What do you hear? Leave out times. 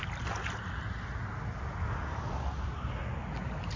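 Shallow water sloshing and splashing as a wader shifts and a trap pole is worked into a muskrat den underwater, with a few sharp clicks and a steady low rumble underneath.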